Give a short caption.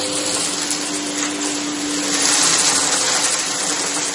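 Bagless upright vacuum cleaner running with a steady motor hum and rushing suction, sucking up confetti, sequins and glitter from carpet. The rush swells and eases as it is pushed back and forth, with crackling as debris rattles up into the bin.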